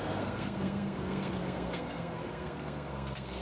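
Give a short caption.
The steady low hum of a vehicle engine with road noise, heard from inside the cab of a fire truck driving to a call.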